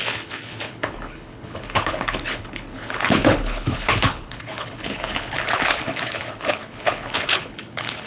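A cardboard trading-card hobby box being opened and its foil-wrapped packs crinkling as hands lift them out, in scattered short rustles. A single sharp knock stands out about three seconds in.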